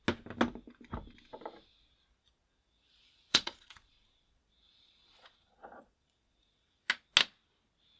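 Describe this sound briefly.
A screwdriver scraping and clicking against the metal cutting plate of a meat grinder, working out sticky ground jelly-candy paste.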